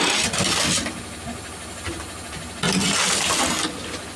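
A shovel scraping wet iron ore fines off the steel bed of a tipper truck, in two strokes of about a second each: one at the start and one about three seconds in.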